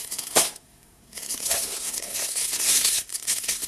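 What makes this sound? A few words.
plastic bag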